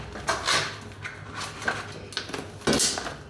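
Aluminium mess kit pans and spoons being handled on a wooden table: a few separate clatters and knocks, the loudest near the end with a brief metallic ring.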